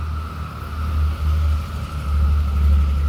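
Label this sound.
wind noise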